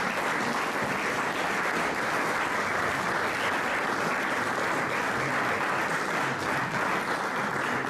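Audience applauding steadily, dense clapping with no break.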